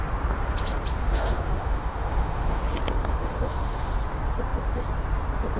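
A few faint, short, high bird chirps over steady outdoor background noise, with soft high clicks or rustles about half a second in.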